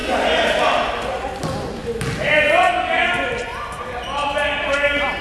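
A basketball bouncing on a gym court amid shouting voices, echoing in a large gymnasium. The shouts are held and are loudest around two and a half seconds in.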